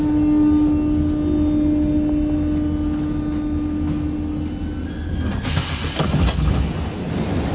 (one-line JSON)
{"title": "Cadet, Paris, France - Empty subway durind the covid-19 curfew in Paris", "date": "2021-01-04 22:33:00", "description": "Night ride in an empty subway during the covid-19 curfew on line 7 from Cadet Station to Palais Royal", "latitude": "48.88", "longitude": "2.34", "altitude": "46", "timezone": "Europe/Paris"}